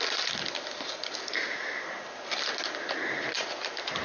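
Light crinkling of a clear plastic bag and small clicks as a camera lens and its caps are handled, with one sharper click a little after three seconds in.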